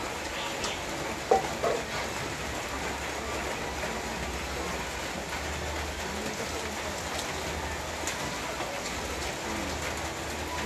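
Fish grilling over a charcoal fire, a steady sizzling and crackling hiss, with a couple of sharp metal clinks from the tongs on the grill about one and a half seconds in.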